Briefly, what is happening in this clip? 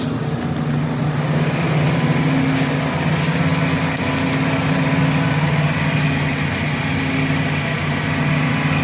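Supermarket ambience: a steady low mechanical hum from the store's refrigeration and ventilation, one of its pitches pulsing on and off.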